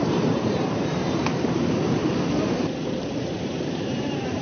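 Steady street ambience: traffic passing, with the chatter of people mixed in. About three seconds in the sound changes abruptly and the high hiss drops away.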